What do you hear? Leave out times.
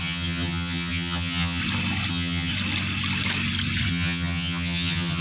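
Liquid insecticide trickling from a small bottle into the strainer of a stainless-steel knapsack sprayer tank, over a steady low hum.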